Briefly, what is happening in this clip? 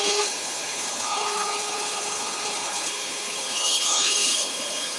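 Plunge router with a guide bush cutting a circular recess into a plywood block, its motor holding a steady whine that comes and goes as the bit bites the wood.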